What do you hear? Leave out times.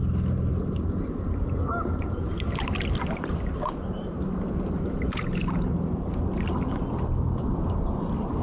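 Birds call a few times, in short curved calls, over a steady low hum. There are scattered clicks.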